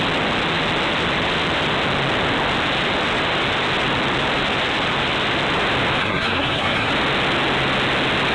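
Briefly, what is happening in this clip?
Loud, steady rushing noise picked up on board a radio-controlled model airplane in flight.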